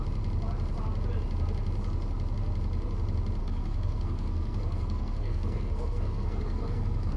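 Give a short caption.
Alexander Dennis Enviro400 double-decker bus's diesel engine idling steadily while the bus stands at a stop, heard from inside the bus, with a deep, even throb.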